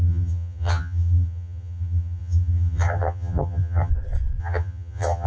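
Scattered small clicks and taps of a metal power-lead plug being worked into its socket on the plastic housing of FPV video goggles, with low handling rumble from the hands on the goggles.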